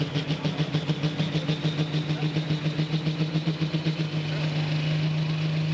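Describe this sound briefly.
Pulling tractor's engine on a pull: it pulses at lower revs.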